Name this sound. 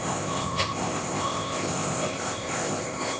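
reversing alarm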